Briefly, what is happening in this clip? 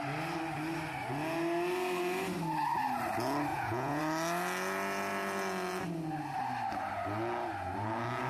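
Mazda MX-5's four-cylinder engine driven hard through an autotest course.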